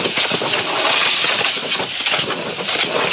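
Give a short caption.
Compressed-air spray gun spraying finish onto wood.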